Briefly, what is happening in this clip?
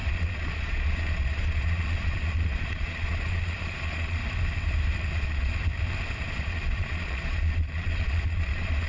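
Steady wind rush and low, buffeting rumble on a camera mounted outside a Toyota Tacoma pickup driving a dirt trail, with the truck's running noise underneath.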